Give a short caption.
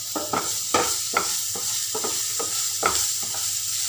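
Chopped capsicum and green chillies sizzling in oil in a non-stick frying pan, with a steady hiss.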